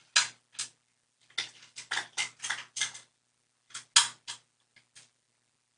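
Irregular short scratchy clicks and taps, some in quick clusters, over a faint steady low hum.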